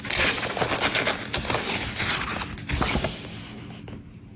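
Several pages of a graphic novel being turned by hand: paper rustling and scraping for about three seconds, with a sharp snap of a page near the start and another knock about three seconds in.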